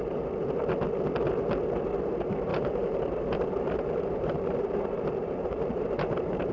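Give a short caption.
Steady loud wind and tyre rumble from a camera mounted on a road bike rolling along an asphalt path, with scattered small ticks and rattles.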